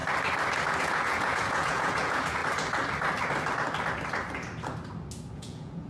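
Audience applauding, a dense patter of many hands clapping that fades and dies away about four and a half seconds in.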